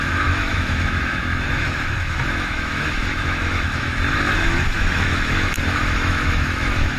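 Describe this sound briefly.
Honda CRF450 single-cylinder four-stroke motocross bike engine running hard, revs rising and falling as it is ridden around a dirt track, heard from a helmet camera.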